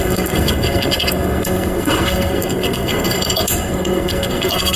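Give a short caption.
A metal fork cuts through a slice of eggplant lasagna, scraping and clicking against the plate several times. The clicks come at irregular moments, and a faint steady hum runs underneath.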